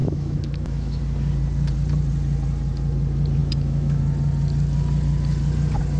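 Audi R8 Spyder's engine idling steadily while its power soft top closes, with a faint rising motor whir and a few light clicks from the top mechanism.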